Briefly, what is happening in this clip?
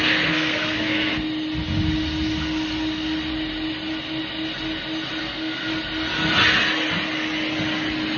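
Cleaning extraction machine's vacuum running steadily through an upholstery hand tool held against curtain fabric, recovering a sprayed-on cleaning agent (dry vacuum recovery). A steady motor hum sits under the rushing suction, which swells briefly several times.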